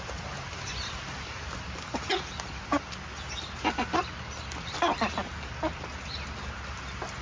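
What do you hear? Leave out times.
Asil chickens clucking.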